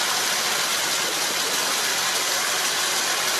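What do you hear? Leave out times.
Kubota KL270 half-crawler tractor's diesel engine running steadily under load as it pulls a Kobashi 3 m harrow through a flooded rice paddy, puddling the mud.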